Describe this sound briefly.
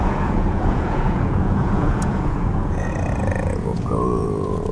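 Car driving slowly on city streets, heard from inside the cabin.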